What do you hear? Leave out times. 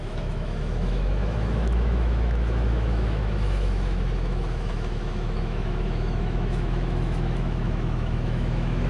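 Dongfeng diesel log truck's engine running low and steady as the heavily loaded truck crawls down a rutted dirt track, growing louder as it comes close.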